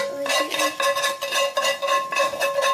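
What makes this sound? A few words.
spoon and bowl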